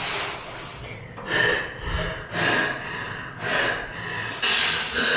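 A girl gasping for breath: about half a dozen labored breaths roughly a second apart, acted as an asthma attack.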